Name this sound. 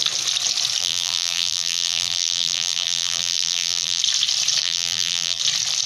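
frying fish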